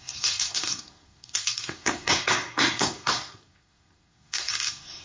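Sharp clicks and crackles from a chocolate-topped biscuit bar being handled and its hard candy-coated chocolate pieces picked off: a short cluster about half a second in, then a quick run of about eight clicks, and another short burst near the end.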